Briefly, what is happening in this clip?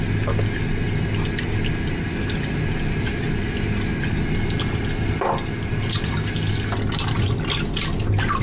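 Chicken wings being washed by hand in a steel bowl of water with salt and cornstarch.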